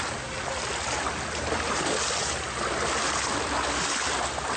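A motor drones steadily under a rushing noise that swells and fades every second or so.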